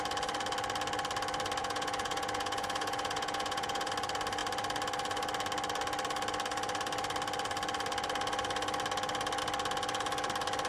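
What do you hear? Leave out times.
Steady machine hum with several held tones, unchanged through the picture cuts: the motor and mechanism of an 8mm cine projector running as the film is shown.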